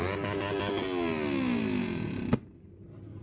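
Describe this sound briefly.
Several car and motorcycle engines at a car meet revving and running, their pitch repeatedly rising and falling, over a background of crowd voices.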